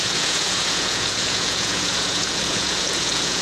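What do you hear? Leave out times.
Masala-marinated fish pieces shallow-frying in a pan of oil: a steady, even sizzle.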